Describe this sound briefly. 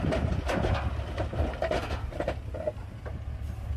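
Diesel engine of heavy earthmoving equipment running.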